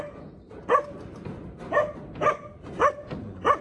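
A dog barking repeatedly, about seven barks in a row.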